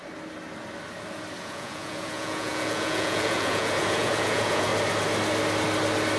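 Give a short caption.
Elio Valeri 4M/65E wood copy lathe running: a steady mechanical whir over a low hum.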